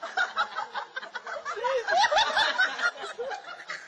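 A man laughing hard, with a second person laughing alongside; a few rising high-pitched notes come about two seconds in.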